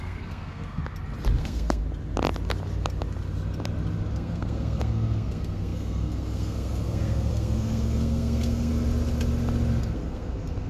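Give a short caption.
Car driving on a road, heard from inside the cabin: a steady low engine and road rumble.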